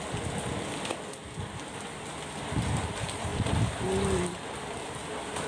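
Heavy rain pouring down, a steady hiss of a downpour.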